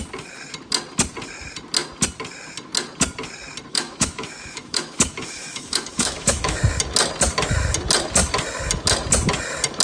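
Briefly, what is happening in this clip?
10 hp Fairbanks Morse single-cylinder stationary engine starting after being turned over by the flywheel: a short hiss.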